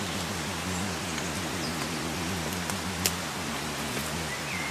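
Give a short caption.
Outdoor ambience.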